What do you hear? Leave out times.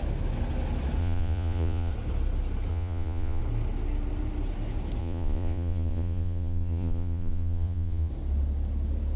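Hira combine harvester's diesel engine running steadily with a low, continuous rumble.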